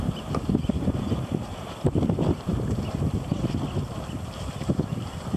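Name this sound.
wind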